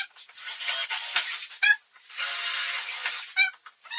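Cordless drill boring a hole with a larger bit through the lid of a Givi Trekker top case, a high grinding hiss in three runs. The drill's whine rises and falls as the trigger is squeezed and let off between them.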